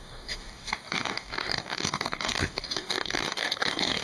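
Fingers scratching and rubbing a flexible dimpled sheet, a rapid run of crackly scratches and rustles starting about a second in.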